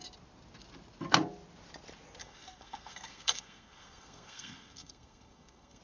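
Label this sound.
wood splitting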